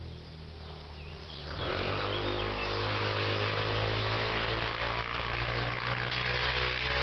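Outdoor ambience with a steady low hum and a faint hiss, growing louder about one and a half seconds in, with a few short clicks in the second half.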